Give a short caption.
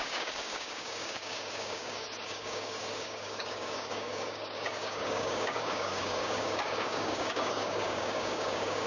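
Borewell drilling rig running steadily: an even mechanical noise over a constant low hum.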